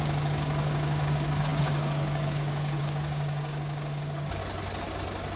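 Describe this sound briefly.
Diesel engines of a CAT 305E2 mini excavator digging and a Mitsubishi Fuso dump truck, running together in a steady hum.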